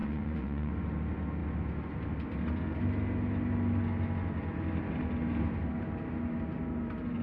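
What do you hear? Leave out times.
The Scania DC9 270 hp five-cylinder diesel of a Scania K270UB bus, heard from inside the bus while it drives.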